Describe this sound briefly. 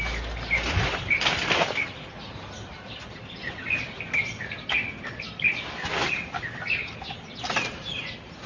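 Dry banana leaves and a woven plastic sack rustling and crackling as a fallen banana bunch is handled.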